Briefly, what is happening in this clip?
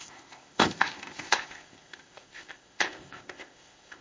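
A handheld power tool runs in bursts, backing out the bolts of the turbo heat shield.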